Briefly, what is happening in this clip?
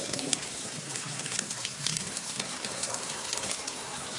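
Steady rain falling on tree foliage, a continuous hiss full of many sharp individual drop hits.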